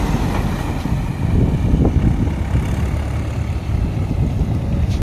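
Mahindra 585 DI XP Plus tractor's diesel engine running under load as it pulls a fully loaded trolley away, a steady low rumble.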